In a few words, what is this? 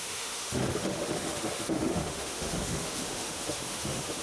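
thunderstorm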